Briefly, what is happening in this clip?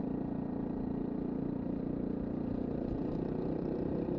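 Honda C70's single-cylinder four-stroke engine running through a banana-style 'pisang' exhaust.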